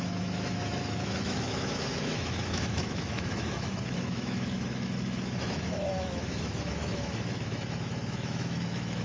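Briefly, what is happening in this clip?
Harley-Davidson Heritage Softail's V-twin running at road speed under heavy wind and road rush.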